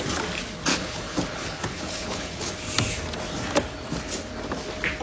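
Wooden and glazed picture frames knocking and clacking together as they are handled and shifted by hand: a few scattered knocks over a faint steady tone.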